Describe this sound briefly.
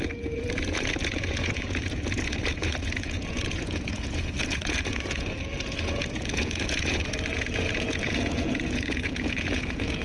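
Scooter riding over a bumpy dirt trail: a steady low rumble with many short rattles and crunches as the tyres and frame go over the ground.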